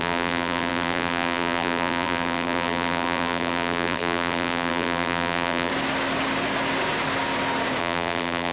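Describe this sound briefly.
Heavy engine of a crane running steadily under city street noise as it holds a sign panel on its cables.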